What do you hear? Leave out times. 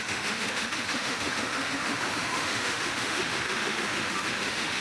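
Albach Diamant 2000 self-propelled wood chipper working under load: its 770 hp six-cylinder engine running hard while heavy logs are chipped and the chips blast out of the discharge spout. A steady, dense noise at an even level.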